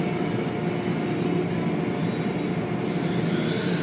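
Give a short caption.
Automatic car wash running.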